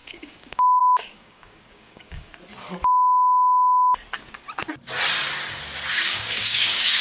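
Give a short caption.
Censor bleeps.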